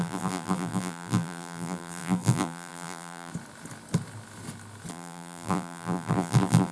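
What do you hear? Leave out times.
Bristle brushes scrubbing alcohol over the solder side of a circuit board to clean off flux: a paintbrush and a toothbrush rasping on the board.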